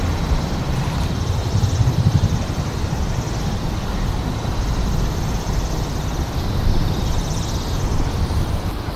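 Wind buffeting the microphone: a gusty low rumble with a hiss over it, swelling about two seconds in and again near seven seconds.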